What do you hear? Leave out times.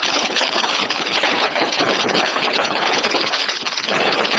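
Kick scooter's small wheels rolling along a footbridge deck.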